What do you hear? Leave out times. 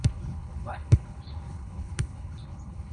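Soccer ball being passed back and forth on grass: four sharp thuds of foot striking ball.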